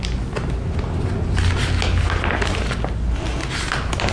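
Pages of a thick binder of archive sheets being handled and turned: faint paper rustling and small clicks, with a louder, sharper rustle near the end, over a low steady hum.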